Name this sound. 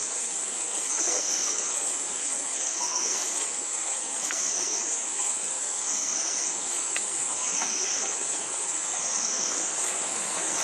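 insects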